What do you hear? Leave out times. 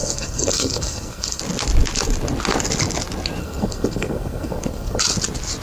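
Plastic cling film crinkling and crackling as hands lift it to roll up a sheet of filled dough.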